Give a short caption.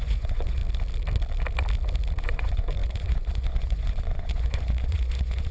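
Steady low rumble of wind buffeting the microphone of a bicycle-mounted camera while riding, with road rumble from the tyres.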